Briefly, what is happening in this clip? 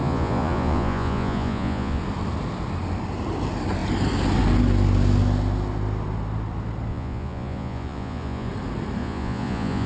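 Road traffic going by at a wide intersection.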